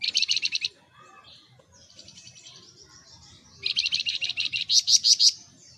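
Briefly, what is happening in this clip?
A caged flamboyan songbird singing.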